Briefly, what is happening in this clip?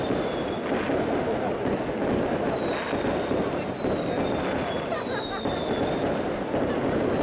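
Moschetteria fireworks.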